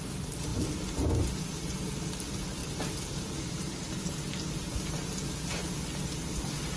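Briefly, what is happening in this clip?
Diced onion and garlic sizzling gently in butter in a frying pan, a steady faint hiss.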